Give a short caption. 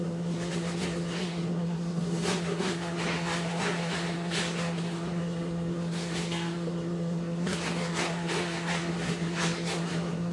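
Large kitchen knife cutting through a head of iceberg lettuce on a thin plastic cutting board: crisp crunching strokes.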